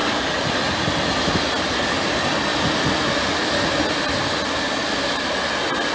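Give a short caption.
Long freight train of open-top wagons rolling past close by: a steady, loud rumble and rush of steel wheels on rail.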